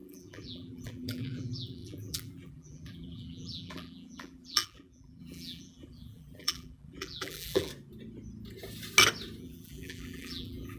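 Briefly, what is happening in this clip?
Cutlery clinking and scraping against china plates and a metal serving tray during a meal, in scattered sharp clicks, the loudest one late on. Small birds chirp in the background.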